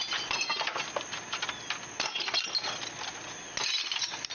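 Broken porcelain toilet pieces cracking and clinking as they are jabbed and crushed with a long-handled tool in a plastic trash bin. Three harder hits stand out, about a second and a half apart, among continuous clatter of shards.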